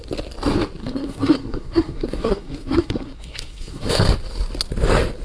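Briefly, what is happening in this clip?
Biting and chewing a slab of frozen shaved ice: rapid, continuous crunching.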